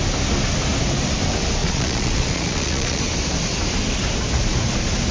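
Waterfall pouring down close by: a loud, steady rush of falling water with no let-up.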